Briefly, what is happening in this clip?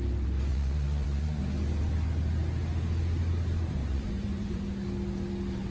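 Bus diesel engine heard from inside the passenger saloon, pulling the bus along through its automatic gearbox.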